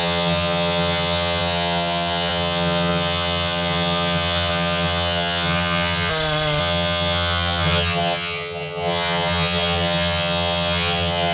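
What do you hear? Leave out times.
Two-stroke chainsaw held at high revs as it cuts into the trunk of a standing tree, its pitch dipping now and then as the cut loads the engine.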